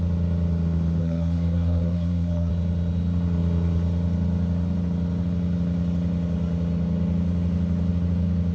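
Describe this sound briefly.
Turbodiesel pickup truck engines running steadily at the drag strip start line.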